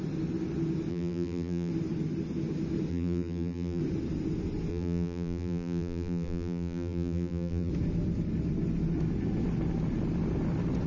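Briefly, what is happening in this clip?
Boeing 777-300ER's GE90 jet engines spooling up to takeoff thrust, heard from inside the cabin.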